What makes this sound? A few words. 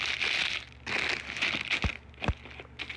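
candy wrappers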